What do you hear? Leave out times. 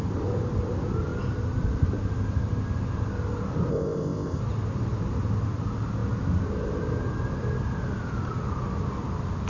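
Steady outdoor background rumble with light clicks and rustles of a tarot deck being handled and shuffled.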